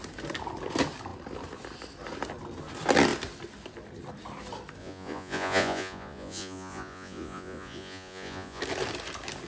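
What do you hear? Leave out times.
French bulldogs tearing and chewing a cardboard box, the cardboard ripping and crackling in irregular bursts.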